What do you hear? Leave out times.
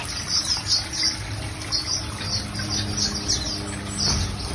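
Small aviary finches chirping: many short, high calls in quick succession, over a steady low hum.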